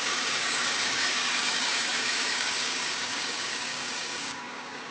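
Loud sizzle as freshly boiled, still-wet broccoli hits the hot oil of a stir-fry pan, starting suddenly as it is tipped in. About four and a half seconds in it drops abruptly to a quieter steady hiss.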